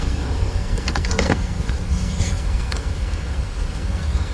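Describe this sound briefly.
Small clicks and taps of a plastic steering-column piece being worked by hand onto the steering shaft.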